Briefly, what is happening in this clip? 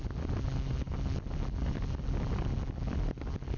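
Multirotor drone's motors and propellers humming steadily, picked up by the camera on board, with wind buffeting the microphone.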